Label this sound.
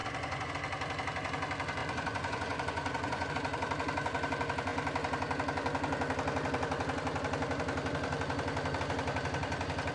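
power tiller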